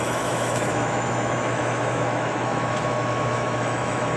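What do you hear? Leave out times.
Metal lathe running steadily with a rifle barrel spinning in its chuck: a constant hum with thin steady tones above it.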